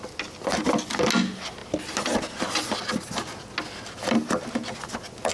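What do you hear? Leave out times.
Rubber filler-neck seal on a Jeep Wrangler JK fuel filler housing being worked loose and pulled off by hand: irregular rubbing, scraping and small clicks of rubber against plastic.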